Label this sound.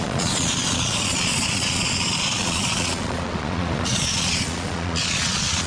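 spray can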